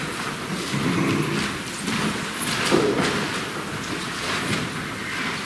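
Echoing church room sound of people moving about, with shuffling and one knock about two and a half seconds in.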